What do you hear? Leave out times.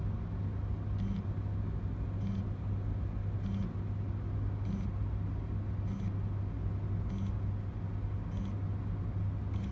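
M3D Micro 3D printer's stepper motors running a skip test, driving the print head across the bed with a steady low hum.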